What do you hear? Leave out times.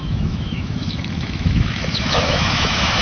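Chopped chili and garlic sizzling in hot oil in a frying pan.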